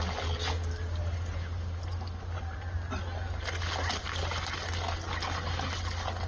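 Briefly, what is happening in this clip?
Hands scooping dry powder from a sack and working it into a watery mix in a metal basin: faint pouring, dribbling and rustling sounds over a steady low hum.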